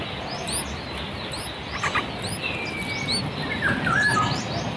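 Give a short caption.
Small birds chirping.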